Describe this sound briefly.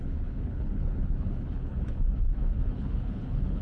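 Steady low road rumble heard inside a moving car's cabin: tyres running on a wet, rain-soaked highway.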